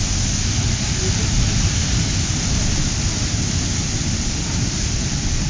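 Wind buffeting the microphone on a beach: a steady rushing noise with a flickering low rumble.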